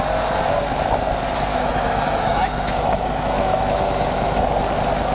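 BMW M3 rally car's engine heard from inside the cabin, its revs rising briefly and then falling from about half a second in as the car slows into a hairpin right. A high whine rises and falls along with the revs.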